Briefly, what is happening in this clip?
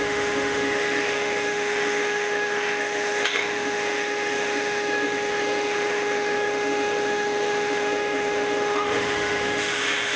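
Table saw running steadily while wooden panels are pushed through the blade and cut.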